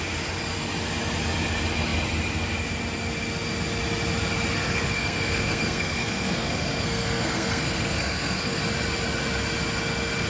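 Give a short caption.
Steady aircraft turbine noise on an airport apron: a constant high whine over a broad, even rumble, with no single event standing out.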